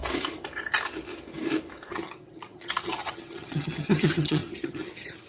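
Crumbly, caramel-coated corn puff snacks (Beaver Nuggets) being chewed with the mouth close to the microphone, in irregular crunches. A short hum of a voice comes about four seconds in.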